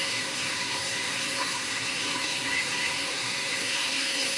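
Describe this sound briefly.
Pressure washer running, its surface cleaner spraying water across concrete pavers: a steady mechanical whine over a hiss of spray.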